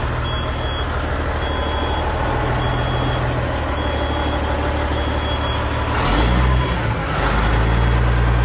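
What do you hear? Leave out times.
Caterpillar 3406E diesel engine of a Kenworth T600 running, with a dash warning buzzer beeping repeatedly.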